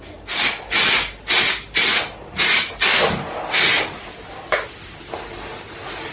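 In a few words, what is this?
spray can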